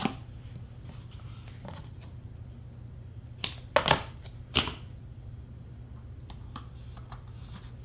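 Scissors snipping foam tape, a cluster of four sharp snips about halfway through, with light handling of tape and cardstock around them.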